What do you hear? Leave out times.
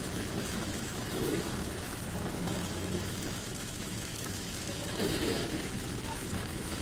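Oxy-fuel gas welding torch flame hissing steadily as it heats the tube and melts an aluminium filler rod.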